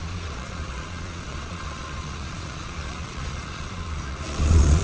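Water jets of the Wynn Macau lake fountain spraying: a steady rushing noise over a low rumble, broken by a sudden loud low thud near the end.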